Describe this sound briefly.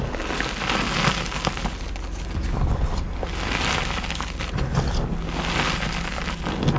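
Blocks of gym chalk crunching and crumbling in irregular, crisp cracks, over a low steady hum.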